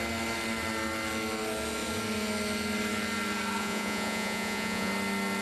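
Radio-controlled scale model Bell helicopter hovering low: a steady whine from its engine and rotor blades, rising slightly in pitch about two seconds in.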